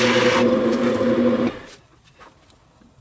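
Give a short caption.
Drill press running with a 1-1/16 inch Forstner bit boring flat-bottomed holes into half-inch maple, a steady motor hum under the hiss of the bit cutting. Two holes.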